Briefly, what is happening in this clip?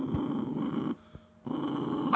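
Small peke-a-pin dog growling in three long rumbling stretches as a hand touches her.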